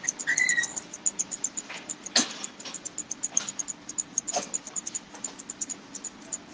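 Grooming scissors snipping in quick, even succession, about six short, sharp snips a second, with two louder clicks along the way.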